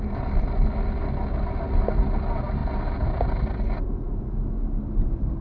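Steady road noise of a car driving, heard from inside the cabin: a low engine and tyre rumble with a hiss above it that drops away abruptly about four seconds in.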